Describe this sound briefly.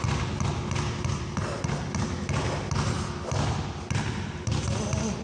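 Two basketballs being dribbled at once on a hardwood gym floor: a quick, unbroken run of hard bounces.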